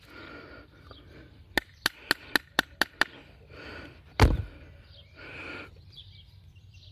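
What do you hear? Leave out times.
A piece of very hard, dry wood being handled and struck.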